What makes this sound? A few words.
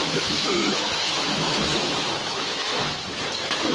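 water splashing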